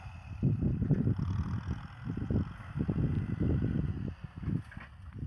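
Wind buffeting the microphone in irregular low gusts that ease off near the end, over the distant steady running of a Kubota M6040SU tractor's diesel engine.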